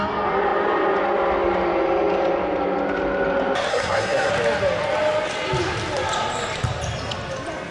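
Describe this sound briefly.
Indoor volleyball play: players shouting and calling to each other throughout, with sharp slaps of the ball being hit and bouncing.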